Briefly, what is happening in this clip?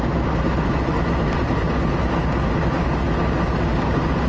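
GE C44AC (AC4400CW) diesel-electric locomotive running steadily under load.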